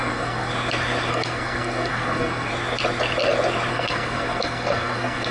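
Steady low hum and hiss with several small, sharp, irregular clicks, bunched a little around the middle.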